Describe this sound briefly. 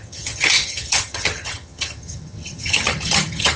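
A deck of tarot cards being shuffled by hand.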